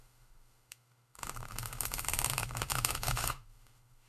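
Tarot deck being riffle-shuffled by hand: a dense, rapid flurry of card flicks lasting about two seconds, starting about a third of the way in, after a single light click.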